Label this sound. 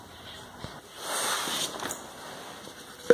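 plastic cup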